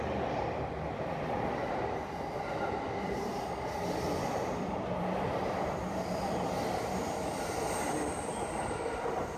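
Commuter electric train rolling along the platform: a steady loud rumble of wheels on rail, with a faint high wheel squeal over it.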